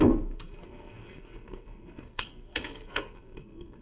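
A glass jar set down on a tray with one sharp knock just after the start, followed by a few softer clicks and smacks of chewing in the second half.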